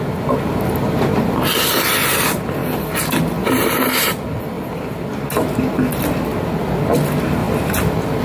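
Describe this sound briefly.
Close-up eating sounds of a man eating noodles and rice with his hands: chewing, lip smacks and small clicks, with four short, louder slurps.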